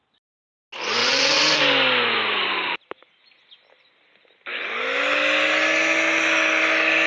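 Electric string trimmer fitted with zip-tie cutting line, switched on twice. The first short run whines up and sags in pitch before cutting off. After a pause with a few clicks, it starts again and runs at a steady pitch.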